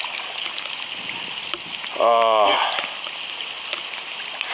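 A man's short wordless vocal sound, about half a second long, a little over two seconds in, over a steady background hiss with a few faint clicks.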